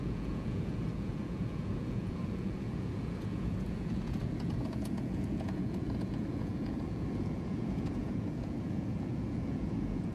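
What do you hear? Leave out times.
Steady cabin noise inside an Airbus A320neo during descent: the even rumble of engines and airflow, strongest in the low range, with a faint steady tone over it.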